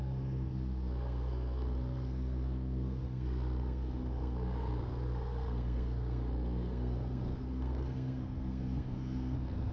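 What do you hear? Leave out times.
Small boat's outboard motor running steadily under way, with water splashing and rushing along the hull in choppy sea.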